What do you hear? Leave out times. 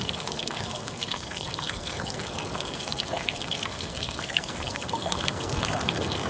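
Small mountain creek splashing and trickling over rocks, a steady rush of running water.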